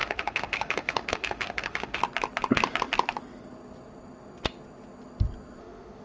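Small bottle of acrylic model paint shaken hard by hand, rattling in rapid clicks for about three and a half seconds to mix the paint. Then two single light knocks.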